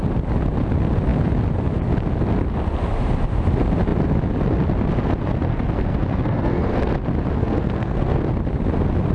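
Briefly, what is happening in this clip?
Loud, steady wind rushing over a GoPro action camera's microphone as a speedflying wing flies fast through the air.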